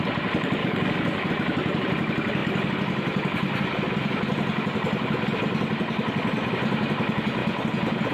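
A 420 cc single-cylinder petrol engine on a longtail boat drive runs steadily, just overhauled with a new 0.50 oversize piston. About a second before the end, the engine sound cuts off abruptly.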